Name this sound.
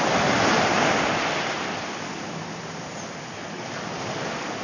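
ocean waves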